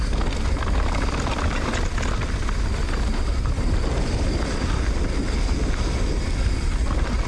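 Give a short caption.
Wind buffeting the action camera's microphone as a mountain bike rides a dirt trail at speed, with the tyres rolling over the ground and the bike rattling in scattered clicks.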